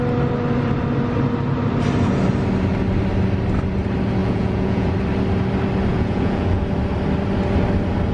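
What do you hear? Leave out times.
Airport shuttle bus.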